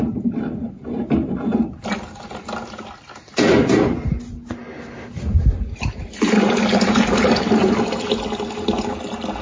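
Water draining from a steam boiler's low-water cutoff, running out of an open pipe end into a plastic bucket as a steady pour that starts about two-thirds of the way in. A couple of sharp knocks come about three and a half seconds in.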